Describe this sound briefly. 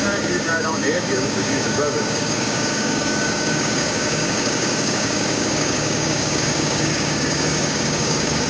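Vehicle engine and road noise heard from inside the cab at steady highway speed, with a high thin whine.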